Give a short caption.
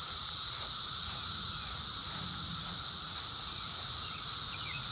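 Chorus of 17-year periodical cicadas: a continuous high-pitched drone with a fainter, lower steady hum beneath it, growing gradually louder.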